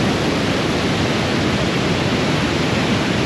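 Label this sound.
stream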